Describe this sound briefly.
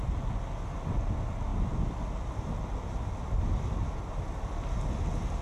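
Wind buffeting the microphone of a camera mounted on the outside of a moving car, with the tyres hissing through shallow water on the flooded salt.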